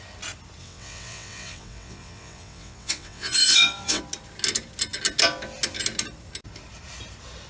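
Steel parts of a brake caliper piston wind-back tool clinking against each other and the caliper as it is handled and fitted. There is a burst of sharp metallic clinks with brief ringing, loudest just after the middle, lasting about three seconds.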